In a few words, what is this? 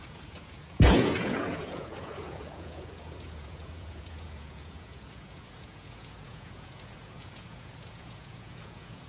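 gunshot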